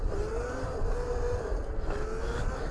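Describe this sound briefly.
Electric motor of an upgraded Razor electric bike whining while riding at speed: a steady tone that wavers slightly up and down, over a low rumble of wind and road, with a few faint clicks.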